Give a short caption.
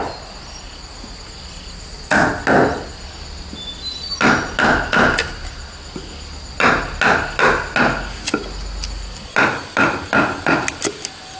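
Hand tool chopping wood: quick blows in bursts of three to six.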